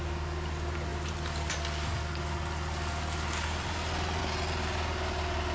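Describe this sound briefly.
Kubota mini excavator's diesel engine running steadily under work, with a whine from the hydraulics that comes and goes as the controls are worked.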